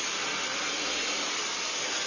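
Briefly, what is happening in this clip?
Handheld hair dryer blowing steadily, with slight swells in level as it is moved along a section of hair being dried over a round brush.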